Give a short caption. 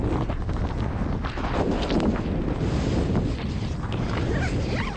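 Nylon fabric of an Eskimo pop-up ice-fishing shelter rustling and flapping in irregular bursts as gloved hands grab and pull it down, with wind rumbling on the microphone.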